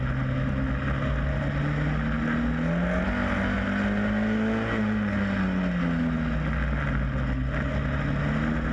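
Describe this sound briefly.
Superstox racing stock car engine heard on board at racing speed.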